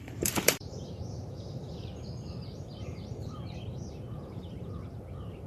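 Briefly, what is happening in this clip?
Footsteps and rustling of someone walking through brush.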